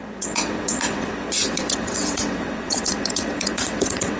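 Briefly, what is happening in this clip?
Computer keyboard and mouse clicks: single clicks spaced out, with quick runs of key presses, over a faint steady hum.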